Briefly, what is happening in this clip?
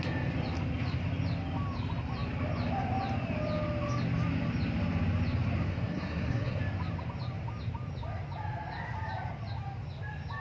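Chickens clucking.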